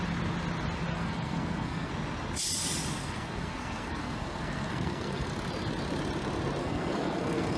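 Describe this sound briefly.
Fire truck's diesel engine, an FDNY aerial ladder truck, driving past over steady city traffic noise.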